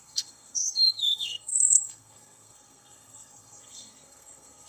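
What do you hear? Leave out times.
Tledekan gunung, a blue-and-orange flycatcher, singing: three quick phrases of high, sweet whistled notes sliding downward, each opened by a sharp note.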